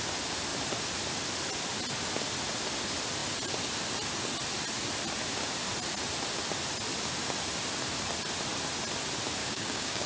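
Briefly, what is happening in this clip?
Heavy downpour and shallow floodwater running across a paved path, a steady, even hiss that never lets up.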